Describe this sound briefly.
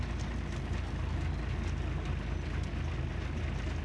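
Scania CN113CLB city bus heard from inside the cabin.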